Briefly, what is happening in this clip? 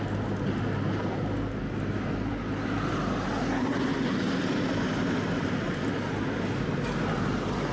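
City street traffic.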